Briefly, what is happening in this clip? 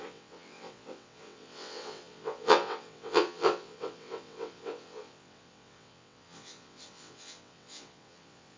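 Screwdriver turning out the screws of a bench power supply's steel case cover: several bursts of rapid clicking and scraping, with short pauses between them.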